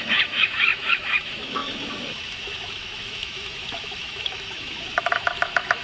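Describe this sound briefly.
Birds calling in bare winter trees.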